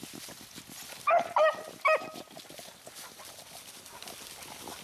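Beagle hound giving three quick short barks about a second in, the voice a hunting beagle gives on a rabbit's scent. Faint rustling of paws through dry fallen leaves runs under the barks.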